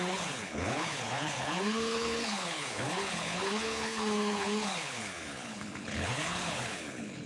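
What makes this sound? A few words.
chainsaw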